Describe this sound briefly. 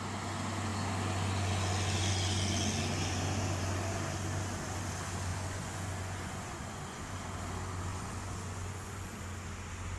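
Heavy trucks passing on a wet road.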